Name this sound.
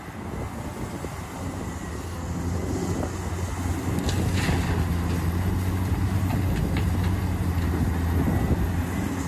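excavator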